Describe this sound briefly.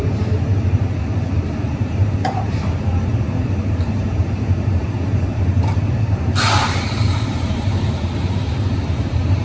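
Espresso bar at work.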